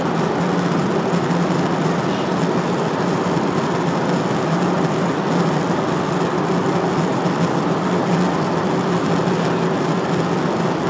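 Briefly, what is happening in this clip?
Steady airliner cabin noise in cruise flight: the constant rush of airflow and jet engines heard from a window seat, with a low hum underneath.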